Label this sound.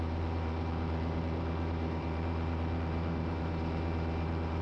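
aircraft engine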